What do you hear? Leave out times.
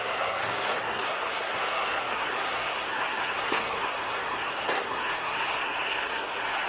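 Liectroux K6 robot vacuum cleaner running.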